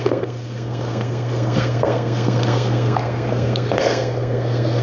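Shoes and slide sandals being handled and set down on a wooden floor: a handful of light knocks and soft rustling, over a steady low hum.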